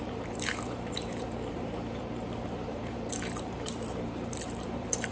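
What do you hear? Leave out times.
A person biting and chewing a cheeseburger: faint, irregular mouth clicks and crunches over a steady low hum.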